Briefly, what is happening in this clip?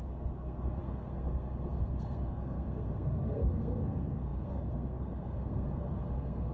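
Steady low drone of a loaded truck cruising on the highway, its engine and tyre noise heard from inside the cab.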